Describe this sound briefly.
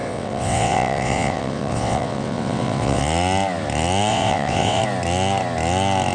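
Two-stroke Stihl chainsaw ripping a log lengthwise into planks, running at high revs under load with its pitch wavering as the chain cuts.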